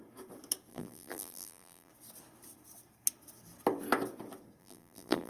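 Scattered metal clinks and knocks of a ratchet and a 27 mm oil-filter cap socket being handled on the oil filter housing cap, with a few sharp ticks among them.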